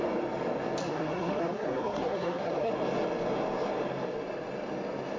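A forge running with a steady drone in the smithy while the hatchet head is brought out glowing hot for a normalizing cycle, plus a faint click about half a second in.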